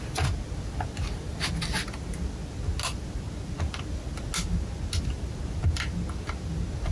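Scientific calculator set down on the desk with a light knock under half a second in, then its plastic keys pressed one at a time in faint, irregular clicks.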